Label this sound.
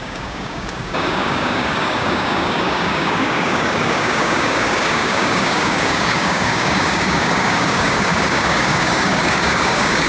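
stream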